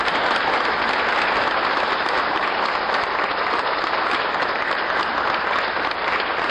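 A congregation applauding, steady and loud, greeting the bride and groom's kiss.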